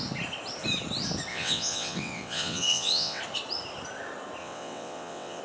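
Oriental magpie-robin singing a fast run of varied whistled notes that sweep up and down in pitch, thinning out a little past halfway. A low steady background rumble lies underneath.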